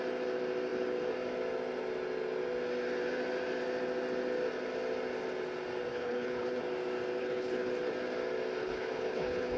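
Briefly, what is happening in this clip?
Hydraulic pump of a radio-controlled MAGOM HRC model excavator running with a steady whine, a hum of several even tones holding nearly constant pitch as the machine works, digging and loading gravel.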